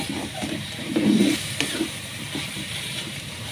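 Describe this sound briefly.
Sliced bitter melon stir-frying in hot oil in a pan.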